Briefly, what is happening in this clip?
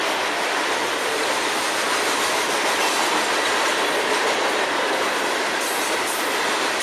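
Loaded freight hopper cars rolling past at close range: a steady rush of steel wheels on rail, with occasional faint clicks.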